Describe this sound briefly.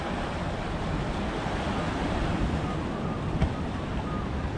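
Sea surf washing steadily, with wind buffeting the microphone.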